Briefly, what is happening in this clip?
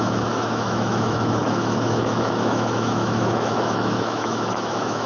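Airboat engine and its big air propeller running steadily with a low drone and a rush of air.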